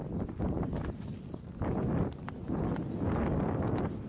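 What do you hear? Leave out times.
A horse's hoofbeats on grass at cross-country pace, picked up by a helmet camera on the rider, over a steady low rumble.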